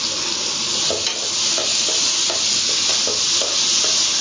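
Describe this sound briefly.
Chopped onions sizzling in hot oil.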